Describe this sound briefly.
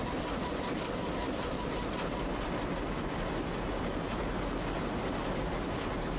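Industrial terry-towel weaving loom running at full speed: a loud, steady, dense mechanical clatter.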